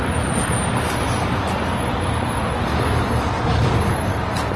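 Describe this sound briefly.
Steady low vehicle rumble, with a few faint clicks scattered through it.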